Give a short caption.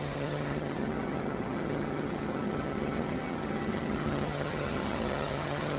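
Hot-water system machinery running with a steady hum of several tones.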